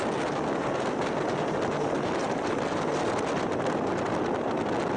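Steady running noise of a tram in motion, heard from inside the car: an even rumble of wheels on rails and the drive, with wind noise on the microphone.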